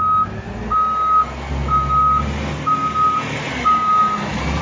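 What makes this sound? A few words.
garbage truck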